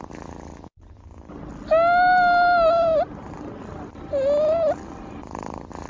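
A cat purring steadily, with two drawn-out high meows: a long, nearly level one about two seconds in and a shorter one rising at the end a couple of seconds later.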